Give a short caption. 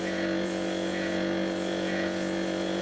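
Air compressor running steadily, driving a hand-held paint spray gun on an air hose, with the gun hissing in short repeated bursts as it sprays.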